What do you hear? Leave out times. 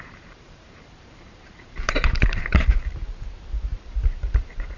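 Wooden beehive boxes and frames being handled.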